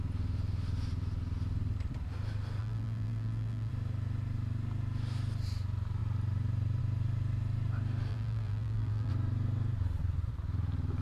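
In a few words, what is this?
motorcycle engine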